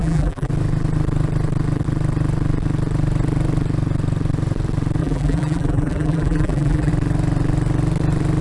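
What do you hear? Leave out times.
Kawasaki Estrella's single-cylinder four-stroke engine running steadily as the motorcycle rides along at low speed, heard from the rider's position.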